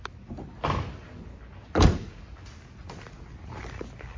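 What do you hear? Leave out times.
A car's trunk being handled: a few knocks and thuds.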